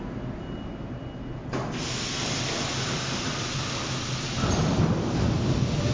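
Budd R32 subway train approaching through an underground station: a low rumble, joined about a second in by a steady hiss, and growing louder about four seconds in as the train draws near.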